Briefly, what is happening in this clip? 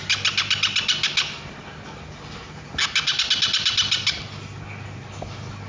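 Little spiderhunter (pijantung pisang) singing.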